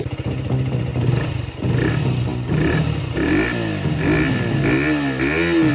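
Motorcycle engine running, then blipped about four times in the second half, the pitch rising and falling with each rev.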